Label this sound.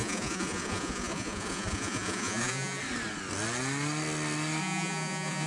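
trimmer engine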